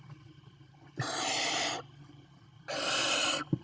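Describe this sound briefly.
Barn owl nestlings giving hissing 'snore' calls, the begging call of young barn owls.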